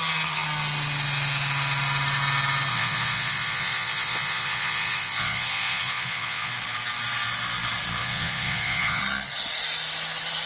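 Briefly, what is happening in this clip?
Angle grinder with a diamond blade cutting fiber-cement (Hardie) board.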